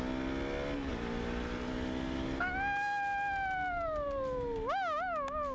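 KTM RC 200's single-cylinder engine pulling up through the revs, dropping briefly about half a second in as a gear changes, then climbing again. From about two and a half seconds in, a loud high tone of unknown source rides over the engine, falling slowly in pitch and wavering three times near the end.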